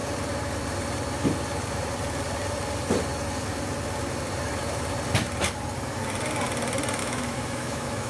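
A long stirring paddle knocking against a big metal stockpot as it is stirred: four short knocks, the last two close together, over a steady machine hum.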